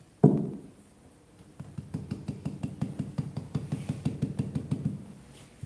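A single knock, then rapid soft dabbing of a damp sponge on a painted terracotta pot, about seven taps a second for some three seconds. The sponge is blurring and lifting fresh paint from a stamped pattern.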